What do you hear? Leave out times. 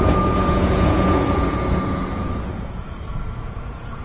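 Melbourne electric suburban trains passing at speed.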